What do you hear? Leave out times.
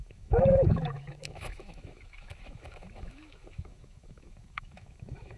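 Underwater sound of a river dive.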